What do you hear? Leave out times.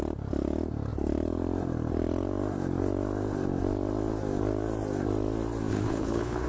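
2015 SSR 125cc pit bike's single-cylinder four-stroke engine under hard throttle during a wheelie.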